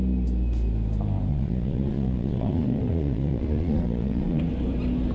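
Steady low rumble of a city street, with vehicle engines passing close by.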